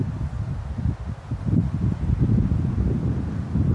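Wind buffeting the microphone: an uneven low rumble that swells in gusts, loudest a little under two seconds in.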